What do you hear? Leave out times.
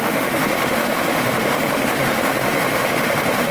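BMW M62B44TU 4.4-litre V8 idling warm, heard close over the engine bay. It has a steady tapping that the owner puts down to the VANOS units on both banks, plus a ticking from the left bank that he takes for a lifter.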